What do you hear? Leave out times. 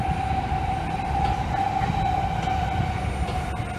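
Inside a Seibu 9000 series electric commuter car under way.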